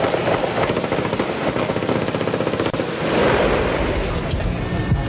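Rapid rifle fire, many shots in quick succession.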